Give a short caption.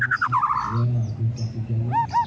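White-rumped shama singing: a few sharp clicking rattles.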